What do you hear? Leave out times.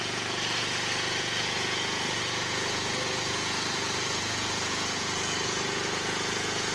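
50cc GY6 (139QMB) single-cylinder four-stroke scooter engine just started and running with its CVT case open, the variator and belt spinning exposed.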